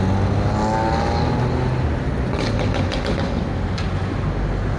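A sports car's engine accelerating, its pitch rising, followed about two and a half seconds in by a quick run of sharp cracks and one more a second later.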